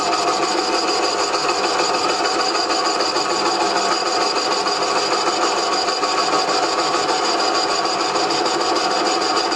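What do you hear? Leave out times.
Small benchtop metal lathe running with its chuck spinning a casting: a steady motor-and-gear whine made of several tones.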